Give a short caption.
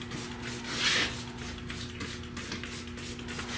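Hand trigger spray bottle giving a few short squirts of prep cleaner onto a fiberglass truck cap.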